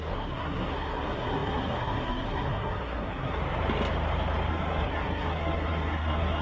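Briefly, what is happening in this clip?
Heavy diesel truck engine idling steadily.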